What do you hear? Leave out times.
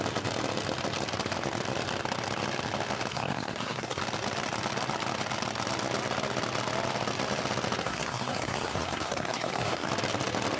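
Nostalgia funny car engine coming off a burnout.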